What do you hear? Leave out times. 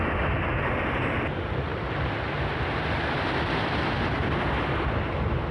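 Wind buffeting the microphone over the steady wash of surf on the shore.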